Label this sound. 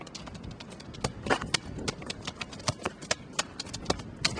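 soccer ball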